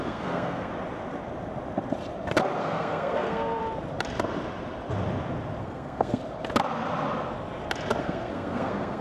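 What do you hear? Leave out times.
Skateboard wheels rolling on smooth concrete, broken by repeated sharp pops and clacks as the board is popped and landed, over and over, in nose manual nollie flips out.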